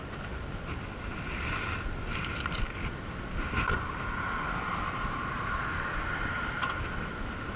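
Light jingling clicks as gear is handled on a car's back seat, then a car door shut with one sharp thud about three and a half seconds in, and a smaller click near the end. A faint steady high tone runs underneath.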